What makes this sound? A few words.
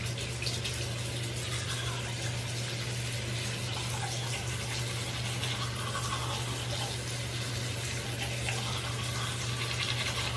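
water tap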